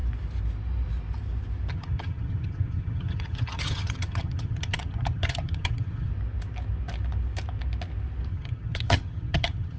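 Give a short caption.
Plastic piping bag crinkling and rustling in the hands as stiff churro dough is scooped into it with a spatula, in irregular bursts with a few sharp clicks. A steady low hum runs underneath.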